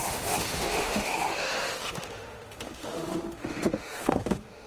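Plastic wrapping crinkling and cardboard packaging scraping as a compound bow in a plastic bag is pulled out of its cardboard box. The rustling is loudest for the first couple of seconds, and a few sharp knocks come about four seconds in.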